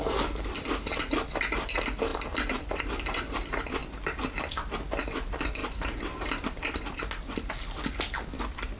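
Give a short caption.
Close-miked chewing of a strawberry fat macaron: a dense run of small sticky clicks and smacks, with soft crunching of the macaron shell.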